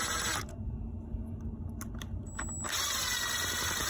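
Electric screwdriver running in two short bursts, stopping about half a second in and starting again about three seconds in, backing out a screw on a Walbro WYK carburetor to free its throttle barrel. A few light clicks of the bit and metal parts come between the runs.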